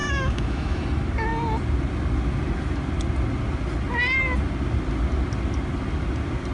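Domestic cat giving three short meows, the last one the loudest, while watching a praying mantis through window glass. A steady low rumble runs underneath.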